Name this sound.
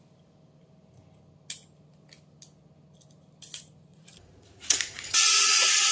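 welder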